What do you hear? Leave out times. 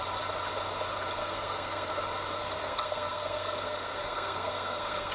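Steady hiss with a low, even hum and a few faint steady tones, picked up underwater in a fish pond, with a few faint ticks.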